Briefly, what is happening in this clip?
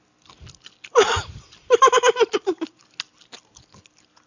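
A man chewing a mouthful of grilled pork with faint wet smacking clicks.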